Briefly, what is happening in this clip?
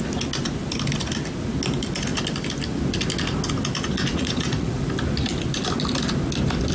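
Typing on a computer keyboard: runs of keystrokes broken by short pauses.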